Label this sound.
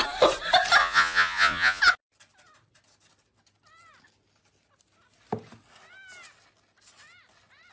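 kitten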